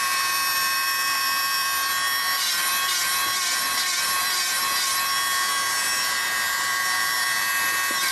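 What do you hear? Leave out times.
Electric nail drill running with a steady high whine as its pointed smoothing bur files the jagged edges off cut toenails.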